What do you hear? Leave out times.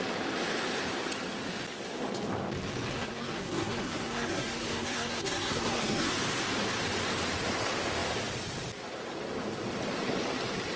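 Sea surf breaking and washing up a sand-and-shingle beach, mixed with wind buffeting the microphone.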